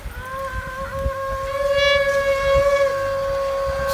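Shofar (ram's horn) blown in one long, steady, held note.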